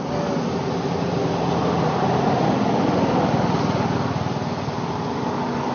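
Steady low mechanical rumble of a running motor, growing a little louder in the middle and easing off toward the end.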